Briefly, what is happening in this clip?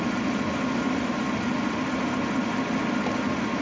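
An engine running at a steady idle-like hum, its loudness unchanging.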